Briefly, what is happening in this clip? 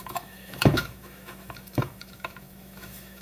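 Plastic end cover of a Grundfos circulator pump being pried and worked loose by hand and with a small tool. It makes scattered clicks, taps and scraping, with a few sharp louder clicks, as the snap-in cover resists coming off.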